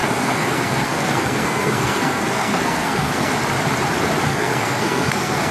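Steady rush of a mountain creek flowing over rocks at a crossing. It breaks off suddenly near the end.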